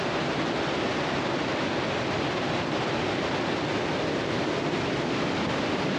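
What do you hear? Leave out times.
Mountain river rapids and waterfall close by.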